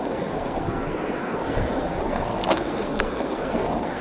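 Steady rush of shallow river current around a wading angler's legs, with a few small sharp splashes about two seconds in as a brown trout is let go from the hand.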